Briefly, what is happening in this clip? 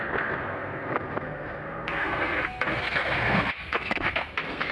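Skateboard wheels rolling on concrete pavement, with several sharp clacks of the board hitting the ground.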